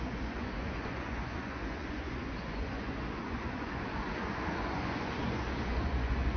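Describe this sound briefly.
Road traffic on a town street: cars and a truck driving past, the engine and tyre noise swelling and fading as each vehicle goes by.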